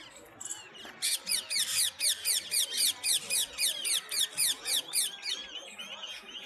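A bird calling in a rapid, loud series of squeaky notes, about five a second, for roughly four seconds starting about a second in, with softer scattered calls around it.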